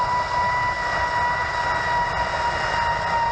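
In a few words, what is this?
zip line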